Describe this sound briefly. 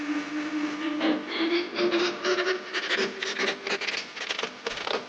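Rubbing and scratching as a cone air filter's rubber coupler is pushed and twisted onto an engine's intake pipe.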